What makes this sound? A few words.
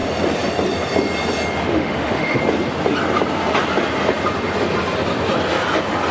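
freight train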